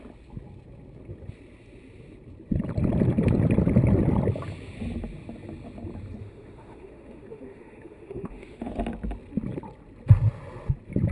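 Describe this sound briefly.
Scuba diver breathing through a regulator underwater, heard from a head- or hand-held camera housing.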